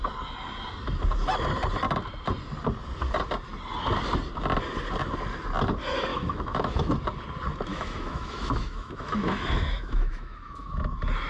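Two people grappling inside a car: irregular thumps, bumps and rubbing of bodies and limbs against the seats, door and steering wheel, over a low rumble.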